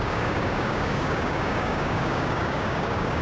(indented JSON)
{
  "title": "waves of Nida, strong surf",
  "date": "2011-11-10 14:30:00",
  "description": "waves of Nida sea and water sounds",
  "latitude": "55.30",
  "longitude": "20.97",
  "altitude": "1",
  "timezone": "Europe/Vilnius"
}